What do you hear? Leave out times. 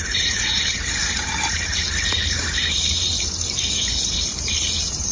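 Eastern box turtles biting and snapping at dry food sticks on a plastic tray: scattered sharp little clicks and ticks, about eight of them, over a steady faint hiss.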